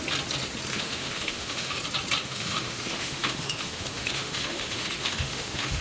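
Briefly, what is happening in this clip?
Severe hailstorm: a dense steady hiss of hail and rain, with a constant scatter of sharp ticks and clicks as hailstones, some over an inch across, strike the gravel and garden furniture.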